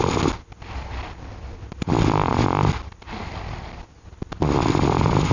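Snoring: three loud snores, each just under a second long and about two and a half seconds apart, with quieter breathing between them.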